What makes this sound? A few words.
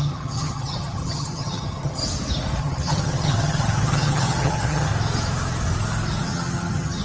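engine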